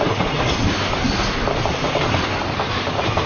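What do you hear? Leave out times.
Freight train's wagons rolling past at speed, wheels clattering over the rail joints in a continuous clickety-clack.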